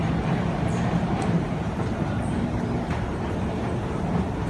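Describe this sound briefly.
Fujitec escalator running: a steady low hum and rumble from the moving steps and drive, with a few sharp clicks.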